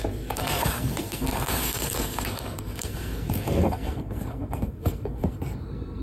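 Crinkling and rustling of foil-wrapped 2023 Topps Series 1 baseball card packs and their cardboard blaster box being handled. The crackles come thick at first and thin out to a few scattered clicks after about four seconds.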